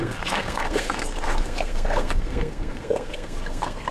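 Elephants making short snuffling, grunting noises at close range, over faint background voices and scattered small rustles and clicks.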